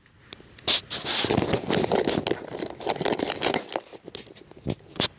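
Rustling and crackling with many sharp clicks for about three seconds, then a few scattered clicks: handling noise of a handheld camera being carried.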